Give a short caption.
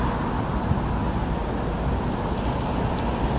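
Steady city road traffic, with vehicles passing.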